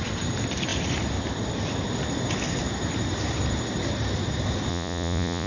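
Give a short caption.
Insects droning with one steady, high-pitched tone, over a low outdoor rumble and a few faint rustles.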